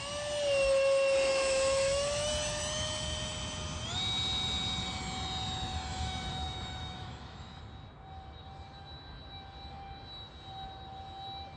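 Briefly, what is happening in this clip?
The 64 mm electric ducted fan of a foam RC F-16 jet whining in flight.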